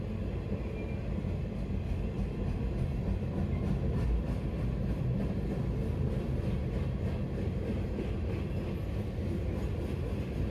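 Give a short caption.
Freight cars of a CSX maintenance-of-way train rolling steadily past, steel wheels running on the rails in a continuous, even rumble.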